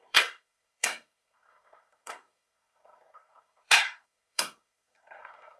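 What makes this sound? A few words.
magnetic balls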